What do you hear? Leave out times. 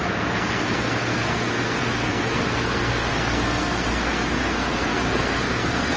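Tunnel car wash equipment running: a loud, steady rush of spraying water and cloth brushes over a low hum of pumps and motors.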